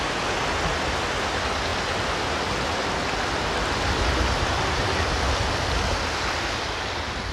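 Shallow surf washing up over wet sand, a steady even rush of water.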